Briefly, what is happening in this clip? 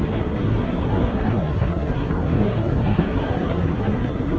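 Steady wind rushing over the microphone of a rider on a Solowheel electric unicycle travelling at about 13 mph, a loud rumbling noise with no breaks.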